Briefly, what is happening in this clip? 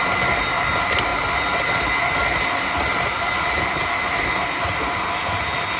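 Model train cars rolling past on layout track: a steady whir of wheels on the rails with a thin steady whine.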